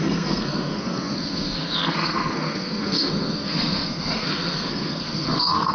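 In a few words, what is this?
insect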